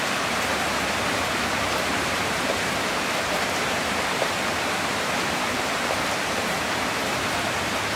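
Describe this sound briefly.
Heavy rain falling steadily, an even hiss with scattered single drops tapping now and then.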